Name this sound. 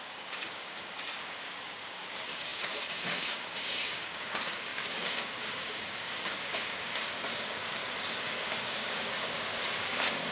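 electric locomotive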